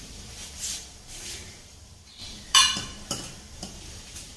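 Stainless steel vessels clinking and knocking a few times, the loudest about two and a half seconds in, as cauliflower florets are mixed with flour in a steel bowl and a small steel cup is set down beside it. A low steady hum runs underneath.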